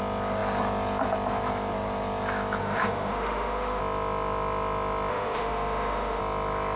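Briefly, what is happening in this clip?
Aquarium filter pump running with a steady hum, water bubbling and churning in the tank.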